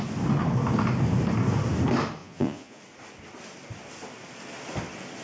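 A wooden child's high chair with table being pushed across a wooden floor: its legs scrape along the boards for about two seconds, then two sharp knocks, followed by a few faint knocks as it is nudged on.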